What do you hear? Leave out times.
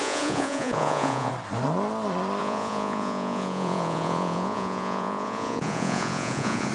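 Rally car engines revving hard, one car after another, each accelerating away with the pitch climbing through a gear and dropping at each change. Among them is a Mk2 Ford Escort.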